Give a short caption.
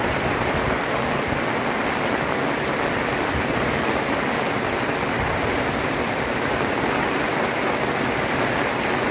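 Heavy rain pouring down steadily, a dense even hiss without a break.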